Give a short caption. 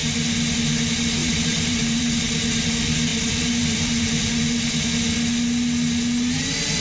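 Cordless drill running steadily, driving a 1/4-20 combination drill-and-tap bit into the Jeep's frame rail.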